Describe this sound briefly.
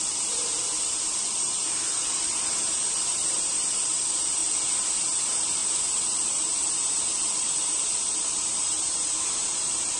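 GooDa TH-460NC twin-head duplex milling machine with two opposed face-milling cutters cutting opposite sides of a steel block at once: a steady hissing machining noise with a high whine over it.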